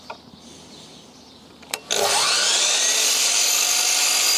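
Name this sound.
mitre saw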